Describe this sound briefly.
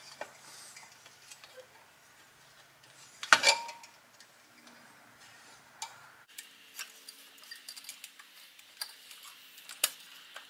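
Small metal clicks and taps of needle-nose pliers and a steel pin against the pressed-steel bracket of a Doepke Heiliner toy as the pin is worked into place.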